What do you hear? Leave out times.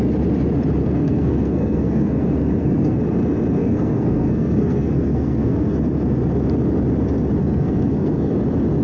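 Steady cabin noise inside an Airbus A319 airliner in flight: a constant low rush of engines and airflow.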